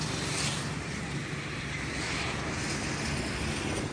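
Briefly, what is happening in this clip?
Highway traffic noise at the roadside.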